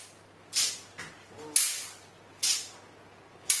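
Five short bursts of hiss, about one a second, each starting sharply and fading quickly.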